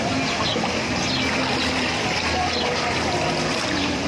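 Water trickling and lapping in a hot spring pool: a steady wash of sound with many small splashy ticks through it.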